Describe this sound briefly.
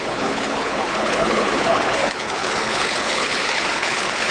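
H0-scale model freight train, a diesel locomotive hauling flat wagons loaded with model tractors, rolling past on the layout's track with a steady rattling of wheels over rails.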